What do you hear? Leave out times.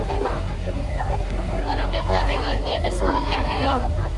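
The steady low hum of a vehicle engine carrying a group.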